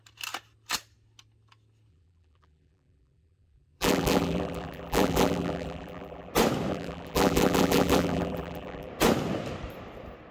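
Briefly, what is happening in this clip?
FN 15 Guardian semi-automatic rifle in 5.56 NATO firing fast strings of shots, each crack trailing off in an echo. A few light clicks come first.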